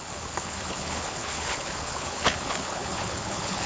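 Steady, high-pitched chorus of insects, with one sharp click a little past halfway.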